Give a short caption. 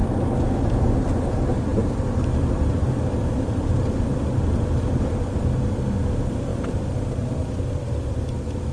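Road and tyre noise inside a moving car's cabin.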